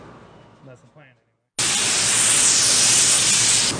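Compressed air from an air-compressor blow gun hissing loudly and steadily as it blows sawdust out of the nail holes in a plywood wall. The hiss starts abruptly nearly two seconds in, after a moment of near silence.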